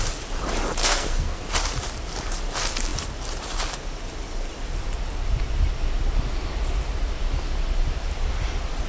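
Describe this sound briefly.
Footsteps through dead leaves, sticks and brush on a forest floor, rustling and crunching in uneven strides, in two spells with a quieter lull in between.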